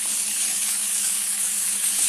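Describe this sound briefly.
Fish pieces going into hot oil in a kadai.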